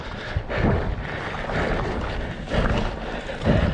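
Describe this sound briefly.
A mountain biker breathing hard and rhythmically under race effort, mixed with wind on the microphone and the bike's rattle over the trail.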